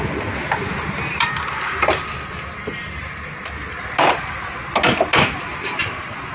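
Tools and metal engine parts being handled by hand: a few sharp clicks and knocks, two lighter ones in the first half, then three loud knocks in quick succession a little past the middle.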